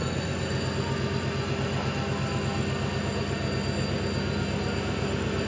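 WDP4 diesel-electric locomotive approaching, its EMD two-stroke V16 engine giving a steady, rapidly pulsing low throb with a high whine over it, growing slightly louder.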